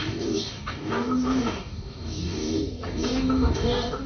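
Birds calling in the background: a low call repeating roughly once a second, with fainter higher chirps between.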